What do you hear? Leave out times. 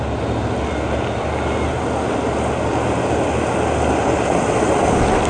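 Pickup truck driving along a paved street toward the microphone, its engine and tyre noise growing steadily louder as it approaches.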